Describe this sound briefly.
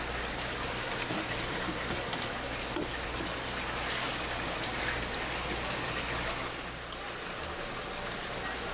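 Steady rush of running water over a constant low pump hum, with a few faint knife taps on the cutting board.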